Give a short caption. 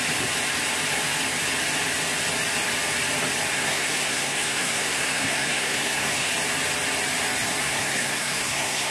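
Band sawmill running steadily, with the machinery rattling as a large teak log is pushed along its carriage.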